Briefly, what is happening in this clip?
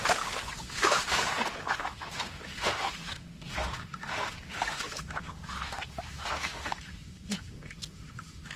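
Shallow water splashing and sloshing irregularly as hands work through it to grab fish, with bursts of quick splashes over a steady low rumble.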